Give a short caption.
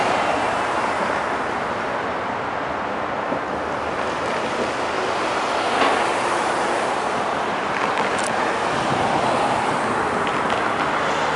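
Road traffic: cars and pickup trucks driving through the crossing, their engine and tyre noise rising and falling as each one passes.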